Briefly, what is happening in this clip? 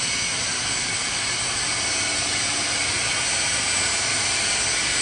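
Toper coffee roaster's motors and fans running: a steady rush of air with a low hum underneath.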